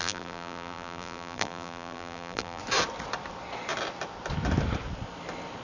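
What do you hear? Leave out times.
Handling noise from a handheld camera as it is moved.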